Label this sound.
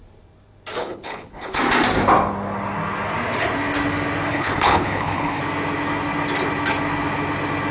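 lift controller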